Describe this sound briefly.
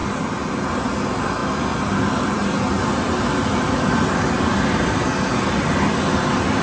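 A 2004 Bobrick B-750 AirCraft hand dryer running: a steady rush of blown air with a low hum.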